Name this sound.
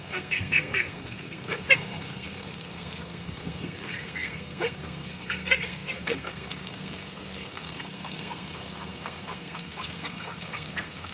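duck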